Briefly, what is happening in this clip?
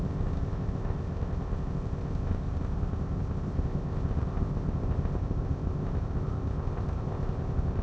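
Motor scooter's engine running steadily while riding, with road and wind noise.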